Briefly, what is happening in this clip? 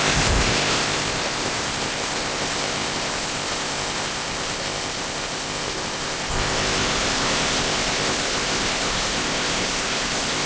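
Steady white-noise static from an SDR receiver's wide-FM demodulator as it is tuned across the FM broadcast band, with no station audio coming through: the fault of no sound on local wide-FM stations.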